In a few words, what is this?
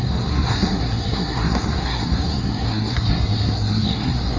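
thunder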